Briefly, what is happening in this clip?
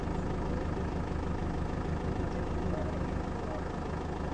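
Vehicle engine.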